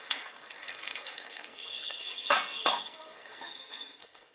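Metal spatula stirring a thin tomato-and-yogurt curry gravy in a wok, the liquid sloshing and the spatula scraping the pan, with two sharp knocks of metal on the pan about two and a half seconds in.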